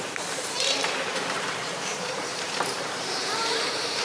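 Room noise of a gathered congregation: an indistinct murmur of voices, including a child's, with rustling and a few light knocks, the sharpest about three seconds in.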